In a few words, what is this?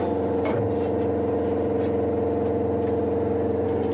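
clamp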